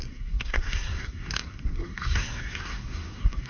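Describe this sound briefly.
Spinning fishing reel cranked in irregular bursts while a hooked fish is reeled in on a bent rod, with a low rumble underneath.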